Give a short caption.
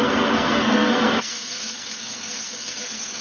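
MIG/MAG welding arc on steel sheet metal, a steady hiss laid down in several separate runs.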